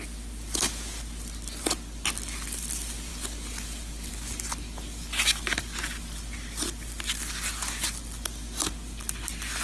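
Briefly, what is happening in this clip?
Fingers pressing and kneading bubbly slime in a plastic tub, giving irregular crackling clicks and pops.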